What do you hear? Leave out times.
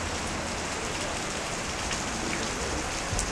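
Heavy rain pouring onto a wet paved square, a steady hiss of drops splashing on stone and standing water, with a few sharper single drop hits now and then.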